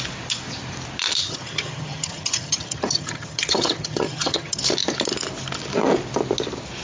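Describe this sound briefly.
Clicks, scrapes and knocks of hand tools and metal fan parts being worked and handled: dirt scraped out of a table fan's plastic gearbox housing and the motor set down.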